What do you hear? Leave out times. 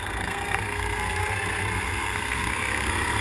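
Go-kart engine heard from an onboard camera.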